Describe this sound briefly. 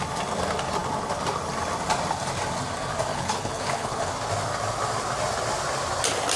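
Battery-powered Lego trains running on plastic track: a rattling whir of motors, gears and wheels, with scattered sharp clicks as the wheels pass rail joints.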